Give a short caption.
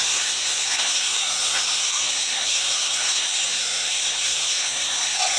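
Outdoor rural ambience: a steady high-pitched hiss.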